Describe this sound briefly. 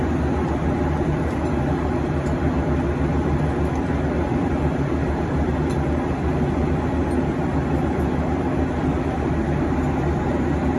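Steady cabin drone of a Boeing 737-800 in flight, heard from inside the cabin: the even, unchanging noise of its CFM56 turbofans and the rushing airflow.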